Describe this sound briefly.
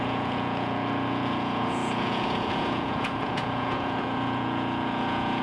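Sportfishing boat's engine running steadily, a constant hum over the wash of the sea.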